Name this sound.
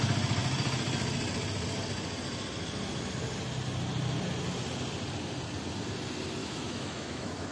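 vehicle engine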